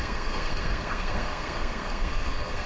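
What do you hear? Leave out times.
Steady wind buffeting the microphone over the low rumble of a sportfishing boat at sea.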